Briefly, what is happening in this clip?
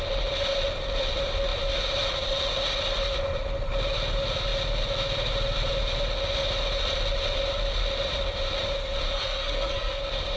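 Motorcycle engine running steadily while riding, heard from the rider's position with road and wind noise.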